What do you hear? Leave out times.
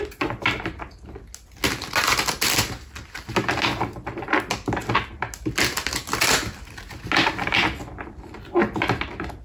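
A deck of oracle cards being shuffled by hand.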